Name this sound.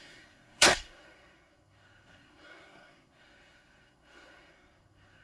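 slap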